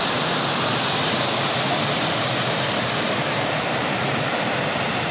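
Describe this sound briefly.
Steady rush of a rocky mountain stream tumbling over small cascades and boulders.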